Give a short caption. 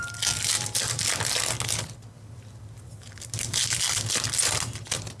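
Foil wrappers of Topps Chrome baseball card packs being torn open and crinkled, one pack after another.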